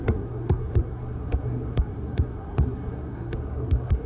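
Typing on an iPad's on-screen keyboard: a run of short, sharp key clicks, two or three a second at an uneven pace.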